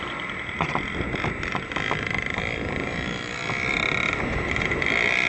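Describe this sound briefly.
Road traffic heard from a moving bicycle on the road shoulder.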